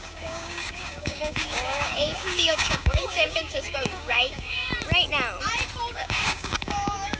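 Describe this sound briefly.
Children chattering over one another inside a moving school bus, over a steady low engine hum, with sharp knocks and rattles now and then.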